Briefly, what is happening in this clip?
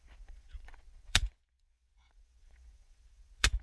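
Over-and-under shotgun firing at flying ducks.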